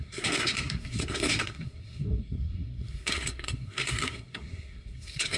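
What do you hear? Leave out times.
Bolts and small metal hardware clinking and rattling in several short bursts as they are handled and fitted into a tractor's dash panel.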